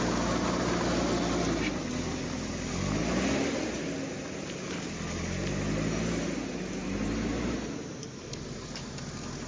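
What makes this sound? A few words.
backhoe loader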